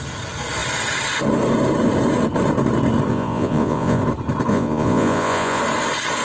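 Homemade gas torch's jet of gas hissing steadily while the flame burns, louder from about a second in.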